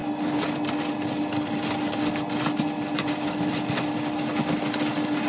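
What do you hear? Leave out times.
Plastic-bagged items rustling and crinkling as they are handled and stacked into a cardboard box, with irregular light knocks, over a steady electrical hum.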